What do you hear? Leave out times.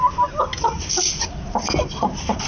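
White roosters in a wire-mesh coop clucking in a few short notes, with scattered clicks and rustles.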